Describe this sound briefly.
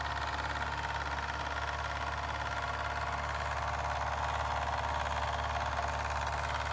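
Mamod SP5 toy steam engine running steadily under steam, a fast, even mechanical chuffing and clatter from its small cylinders and spinning flywheel.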